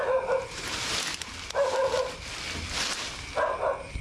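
A bullfrog calling close by: a short, nasal, barking call of about half a second, repeated three times at an even pace of roughly one every two seconds.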